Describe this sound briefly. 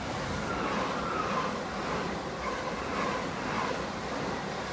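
Southern Class 377 Electrostar electric multiple units running through a station at speed without stopping.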